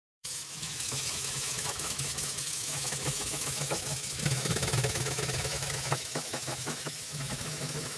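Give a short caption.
Hand scrub brush scrubbing a grimy surface in quick strokes: a dense, scratchy rubbing over a low steady hum.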